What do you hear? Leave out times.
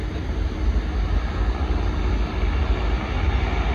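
Vittorazi Moster 185 two-stroke paramotor engine running, with heavy wind rumble on the microphone, growing gradually louder.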